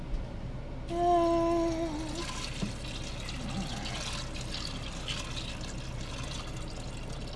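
Filtered water poured from a filter pitcher into an electric pressure cooker's pot of dry beans, a steady pour lasting several seconds. A short steady tone sounds about a second in, just before the pour, and is the loudest thing.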